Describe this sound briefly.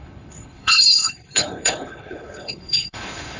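Metal clinking and ringing clanks as an iron levelling pad is set and nudged into place under a laminating machine's foot with a metal bar. The loudest clank.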